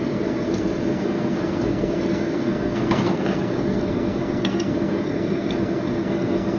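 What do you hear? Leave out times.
Parts washer's pump running with solvent pouring steadily from the spout over a piston being cleaned.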